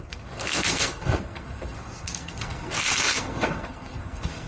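Copper winding wire rasping as it is pulled out of an alternator stator's slots, in two short scraping pulls, about a second in and about three seconds in, with lighter rustling of the wire between.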